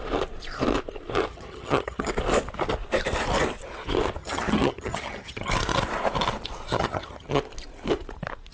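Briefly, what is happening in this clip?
Crushed ice with passion fruit pulp being bitten and chewed: dense, irregular crunching, close to a clip-on microphone.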